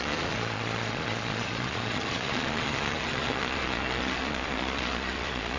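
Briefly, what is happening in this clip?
Yellow Network Rail Class 73 locomotive running through and pulling away, a steady engine drone with wheels on the track, easing off a little as it recedes.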